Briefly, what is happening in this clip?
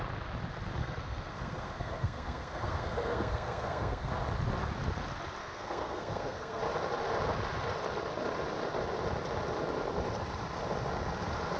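Rain falling on a wet street and water flowing into a kerb-side drain inlet as leaves are raked clear of it.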